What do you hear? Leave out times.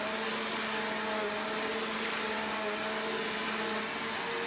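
Bissell PowerForce Compact upright vacuum running on carpet with a steady motor drone and a high whine, sucking up a pile of crunchy debris. Irregular sharp crunches and rattles come through as pieces hit the brush roll and fly up into the bin.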